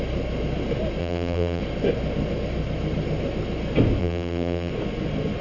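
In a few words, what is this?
boat engine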